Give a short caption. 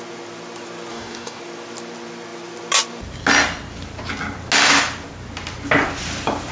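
Metal parts of a carpenter's square being taken apart, its brass strip and a screwdriver among them, clinking and clattering against each other and the workbench. A few faint ticks come first.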